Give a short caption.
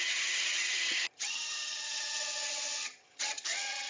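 A benchtop drill press with a hole saw cutting into a plywood block.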